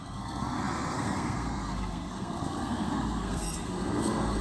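Front-loading garbage truck's diesel engine running as the truck drives up the street, a steady low rumble that grows louder about half a second in.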